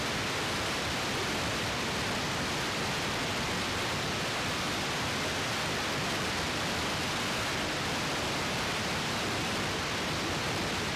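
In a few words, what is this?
static noise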